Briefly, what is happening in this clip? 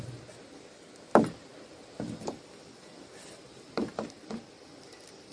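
Scattered light taps, knocks and scrapes of a stick and pan against a canoe hull as melted tree sap is pressed into a hole to patch it.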